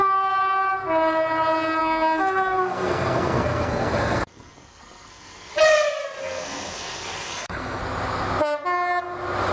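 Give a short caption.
British diesel trains, among them a Class 66 freight locomotive, sounding two-tone horns again and again as they pass, with the rumble and rattle of the trains on the track between the blasts. Several separate passes follow one another with abrupt cuts, and most of the horn calls are short high-and-low two-note blasts.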